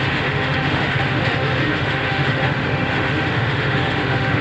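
Heavy truck engine idling steadily, a constant low rumble.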